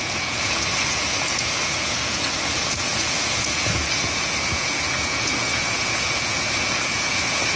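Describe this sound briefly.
Oliebollen dough deep-frying in a pot of hot oil: a dense, steady sizzle of bubbling oil, with a faint steady high whine running under it.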